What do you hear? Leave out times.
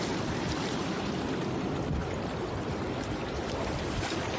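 Steady wash of the sea and wind against the breakwater rocks.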